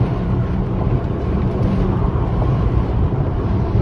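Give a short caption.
Steady low rumble of a plow truck driving and pushing snow, heard from inside the cab.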